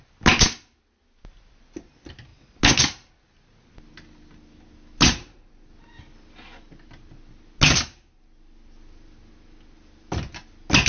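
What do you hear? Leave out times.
Pneumatic nail gun firing nails one at a time through a wall-lining sheet into wooden studs.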